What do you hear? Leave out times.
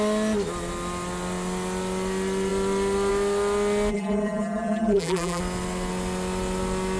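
VW Fun Cup race car's engine, heard from inside the cockpit, revving up through the gears with a sudden pitch drop at each upshift.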